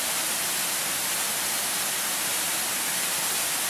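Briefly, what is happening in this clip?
Waterfall: the steady, loud rush of water pouring down tiered cascades, a hissing roar that stays even throughout.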